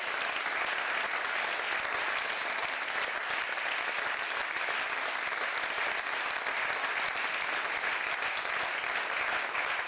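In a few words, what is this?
audience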